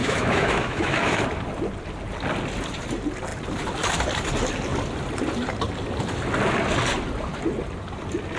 Ustka, Polska - in the port Ustka - binaural
moored yachts and smaller vessels in the port Ustka. Binaural records, please listen on headphones
Ustka, Poland